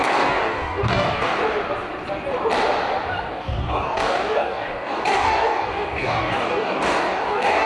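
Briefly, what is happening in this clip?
Squash rally.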